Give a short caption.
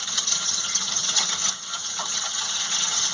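Chopped onion frying in hot oil in a kadai, a steady crackling sizzle, along with garlic, ginger, green chillies and curry leaves already in the oil.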